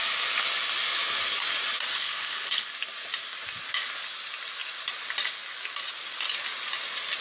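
Crushed shallots sizzling as they drop into hot coconut oil in a nonstick pan. The hiss starts suddenly and slowly eases, with scattered sharp pops and clicks.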